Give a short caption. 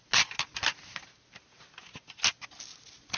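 Plastic DVD keep case handled and snapped open.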